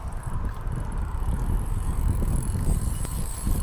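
Wind buffeting the microphone: a gusty, uneven low rumble.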